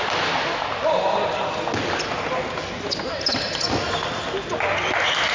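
Scattered sharp clicks of a table tennis ball bouncing, a few seconds apart at first and then a quick cluster near the end, not the steady back-and-forth of a rally. Voices echo in a large hall under them.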